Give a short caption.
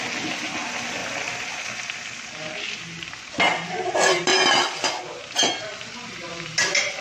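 Cauliflower and carrots sizzling in a wok with a steady hiss.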